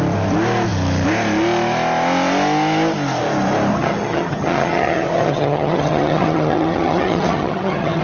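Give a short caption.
Race car engines climbing a mountain hill-climb course at full throttle, the pitch rising through each gear and dropping on the shifts and braking into the hairpins.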